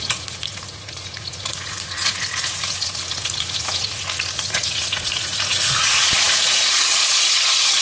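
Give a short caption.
Mackerel steak shallow-frying in a little oil in a wok, sizzling with small crackles.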